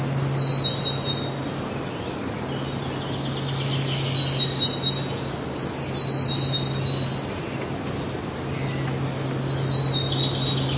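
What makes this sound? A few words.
bird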